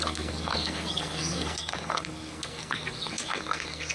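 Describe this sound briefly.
Metal ladle and spoon stirring a seafood stew in a wide cast-iron cauldron-lid pan: clam shells and other shellfish clacking against each other and the metal in irregular clicks and knocks.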